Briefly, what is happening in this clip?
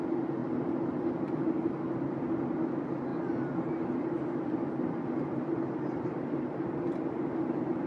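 Steady drone of an airliner's jet engines and rushing air, heard inside the passenger cabin in flight, with a few brief clicks.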